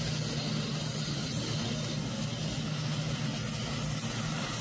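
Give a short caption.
Oxy-fuel cutting torch blowing a steady rushing hiss as it burns out a locomotive boiler rivet, gouging the metal around it to enlarge the hole so the rivet can be punched through.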